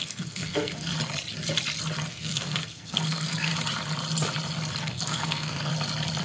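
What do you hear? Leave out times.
Tap running into a plastic basin of water in a sink while hands rub and swish food in the water, splashing.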